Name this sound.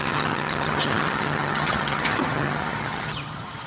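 car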